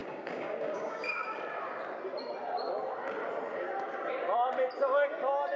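Indoor football in a reverberant sports hall: a ball kicked and bouncing on the hard floor, with short high squeaks of trainers. High-pitched voices shout near the end.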